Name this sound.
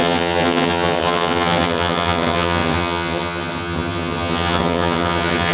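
ocean waves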